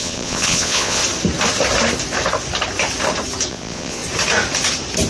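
Irregular scuffling, rustling and light knocks of people moving on a tiled floor and under a wooden bed.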